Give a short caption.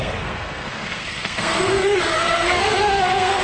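Leopard 4082 2000kv brushless motor in an RC speedboat whining at speed.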